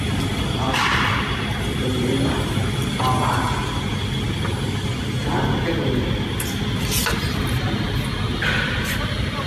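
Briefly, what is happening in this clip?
Automatic self-adhesive labeling machine running.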